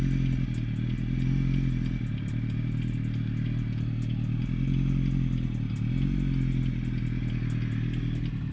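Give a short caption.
Car engine and exhaust running steadily at low, even revs while cruising, the pitch easing up and down gently a few times.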